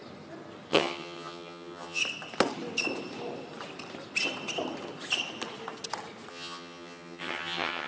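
Table tennis rally: sharp clicks of the ball off paddles and table, the loudest about half a second in, with short high squeaks in between. Crowd noise rises as the point ends near the close.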